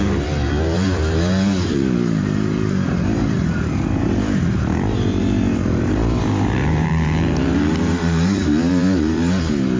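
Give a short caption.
2006 Honda CRF250R's single-cylinder four-stroke engine, heard close up from the rider's camera, revving up and falling back over and over as the throttle is worked and gears change at race pace.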